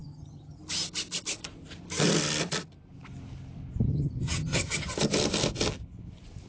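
Cordless drill driving screws through washers into a wooden railing post, in short bursts: one run about half a second in, a second run from about three and a half to five and a half seconds in.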